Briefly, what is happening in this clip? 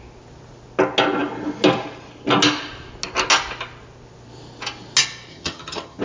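Steel washers and a plow skid shoe clinking together as they are handled and slid onto the skid's threaded post, with a cotter pin being worked into the mount. Scattered light metal clicks.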